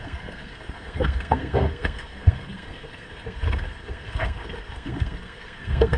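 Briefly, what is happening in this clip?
Handling noises on a small fishing boat: scattered knocks and thumps.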